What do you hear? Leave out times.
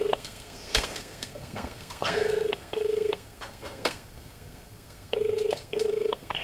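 Telephone ringback tone heard on the caller's end of the line, in the double-ring pattern.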